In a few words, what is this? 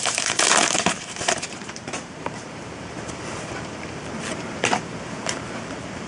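card pack wrapper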